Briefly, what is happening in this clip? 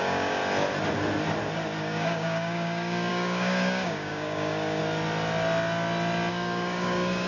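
Porsche 718 Cayman GT4 race car's flat-six engine at full throttle, heard from inside the cockpit. The note climbs through the revs, drops sharply at each gear change or braking point, and climbs again, several times over.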